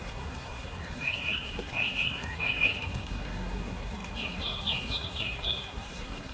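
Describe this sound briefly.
A songbird singing, several times over, short phrases of quick downslurred notes, high-pitched, over a steady rushing background noise.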